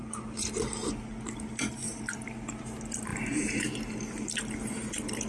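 Someone eating a spoonful of borscht: a few faint spoon clicks against the dish and quiet sipping and chewing, over a low steady hum.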